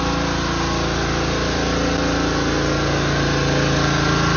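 Water blaster (pressure washer) engine running steadily, a constant pitched hum that gets slightly louder about four seconds in.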